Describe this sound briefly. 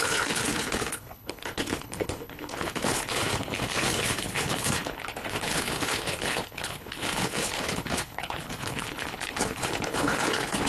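Peanut M&Ms being poured from a bag into the glass globe of a gumball machine: a dense clatter of small candies rattling against the glass and each other, with a few short breaks in the pour.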